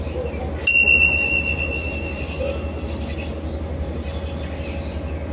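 Pair of tingsha cymbals struck once about a second in, giving a clear high ring that fades away over a couple of seconds.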